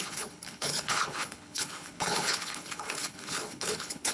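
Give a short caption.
A spoon stirring crab pieces in a pan of sauce, knocking and scraping against the pan and the shells in irregular bursts of clatter, with short pauses between.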